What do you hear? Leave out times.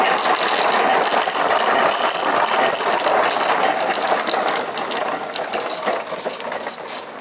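Large homemade wooden wheel rig spinning, its bicycle chain running over the sprockets in a dense mechanical clatter.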